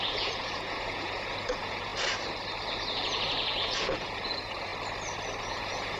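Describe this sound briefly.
Wooden case being handled and opened: a few short wooden knocks and some scraping, over a faint steady hum.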